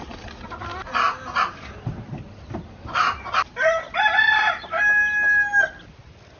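Chickens clucking, then a rooster crows once about three and a half seconds in, the call rising and ending on a long held note.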